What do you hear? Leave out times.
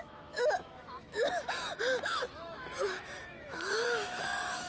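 A young woman retching from car sickness: a run of short gasps, groans and whimpers.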